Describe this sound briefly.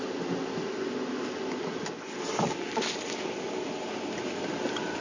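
A steady mechanical hum in the background.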